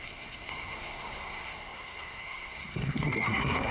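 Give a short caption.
A scuba diver breathing through a regulator underwater.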